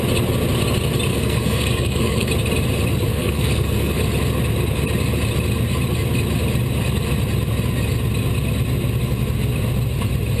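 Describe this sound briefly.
A street stock race car's engine heard from inside the car, running slowly at part throttle.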